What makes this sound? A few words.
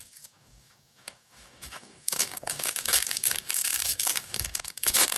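card pack wrapper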